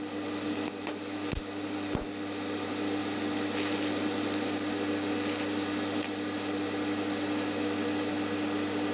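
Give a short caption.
TIG welding arc from an R-Tech 261 AC/DC inverter TIG welder burning steadily on a cast iron casting during silicon bronze TIG brazing: a constant electrical buzz over a steady hiss.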